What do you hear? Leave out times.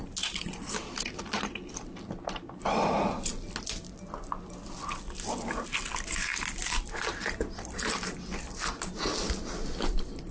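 Close-miked eating sounds of a man chewing shrimp: wet chewing, smacking and small clicks, irregular throughout.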